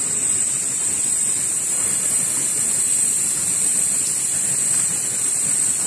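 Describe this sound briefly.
Steady high-pitched drone of insects in the surrounding vegetation, unbroken, over a soft even hiss.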